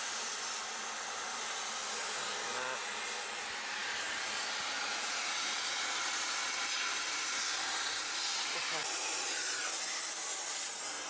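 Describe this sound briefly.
Oxy-fuel gas cutting torch cutting through a steel box and chassis rail, a loud steady hissing rush of the cutting jet.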